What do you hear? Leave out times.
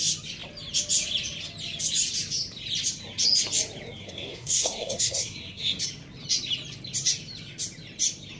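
Young roosters and hens clucking softly in short bouts while they feed. A steady chatter of quick high chirps from small birds runs under them.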